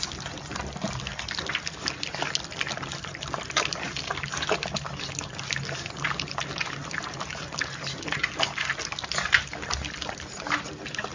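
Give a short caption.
Several puppies lapping and chewing soft food from a shared metal bowl: a steady run of small, wet, irregular clicks and slurps.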